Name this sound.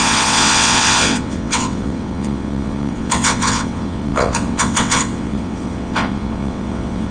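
coffee grinder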